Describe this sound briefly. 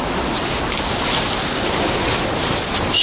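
Scattered small-bird calls: a few short chirps.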